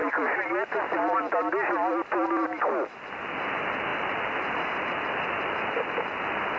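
A voice on single-sideband from a Yaesu HF transceiver's speaker, thin and cut off in the treble, ending a little over two seconds in. Then a steady hiss of 40-metre band noise from the receiver until a voice comes back near the end.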